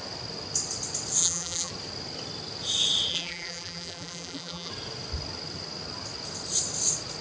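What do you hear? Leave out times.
Forest ambience: a steady, high-pitched insect drone.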